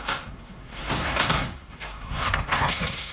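Packaging being handled and unwrapped: rustling and crinkling of wrapping and a cardboard box in three irregular stretches, the longest near the end.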